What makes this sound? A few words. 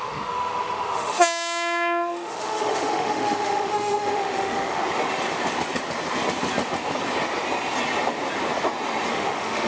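train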